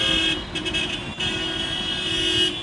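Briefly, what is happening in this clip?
Vehicle horns sounding in long, held blasts over the running engines of road traffic and tractors.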